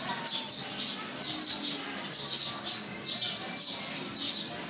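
Small birds chirping in a steady run of short, high chirps, about three a second.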